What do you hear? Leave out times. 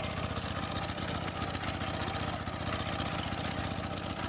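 Kubota K75 hand tractor's single-cylinder diesel engine running steadily under load as it drives a rotary tiller through dry soil.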